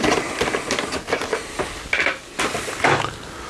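Cellophane-wrapped TDK SA-X 90 cassettes being handled in their cardboard ten-pack box as one is pulled out: a run of light, irregular plastic clicks, taps and rustling scrapes.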